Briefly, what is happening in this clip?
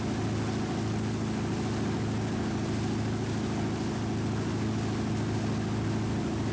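Motorboat engine running steadily at towing speed, an even low hum with no change in pitch, over a steady rushing hiss.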